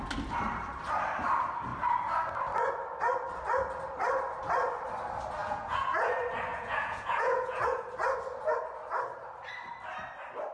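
Many caged dogs in a kennel block barking and yelping together, a continuous overlapping din with sharp barks about twice a second, fading out near the end.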